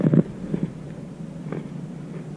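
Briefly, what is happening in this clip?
Handling sounds of hands unhooking a small yellow bass from a drop shot rig.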